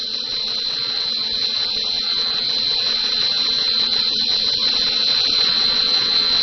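Air-traffic-control radio feed between transmissions: a steady high whistle over faint hiss, slowly growing louder.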